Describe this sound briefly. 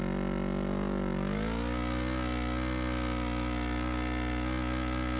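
Kawasaki KRX 1000's parallel-twin engine running loud through an RPM SXS stainless slip-on sport muffler as the side-by-side drives.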